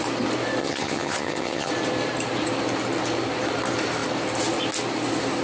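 Paper and plastic wrapping being peeled from a small perfume bottle by hand: a few sparse crinkles and clicks over a steady low hum.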